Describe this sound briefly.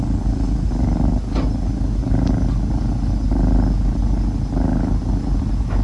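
Tortoiseshell kitten purring steadily as it dozes.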